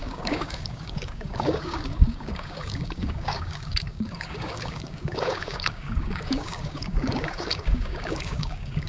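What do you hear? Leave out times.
Kayak paddle dipping and pulling through calm water in an irregular run of strokes, with splashes and drips from the blades.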